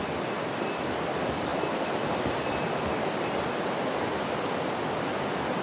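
Upper Ōi River, a mountain river, rushing in a steady, even roar of water, with a couple of faint knocks over it.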